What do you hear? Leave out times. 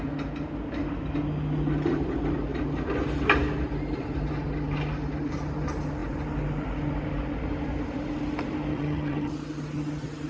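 Skyrail suspended car, a hybrid of suspended monorail and ropeway, running along its elevated track. It makes a steady mechanical hum over a low rumble.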